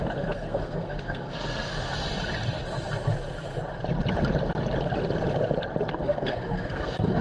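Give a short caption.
Scuba diver breathing through a regulator underwater.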